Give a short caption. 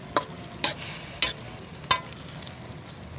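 A metal spatula stirring and scraping in a large metal wok.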